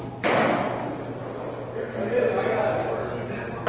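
A pitched baseball smacking into a leather catcher's mitt about half a second in, the sharp pop echoing through a large indoor hall. Near the end comes a second sharp smack of a ball into a glove.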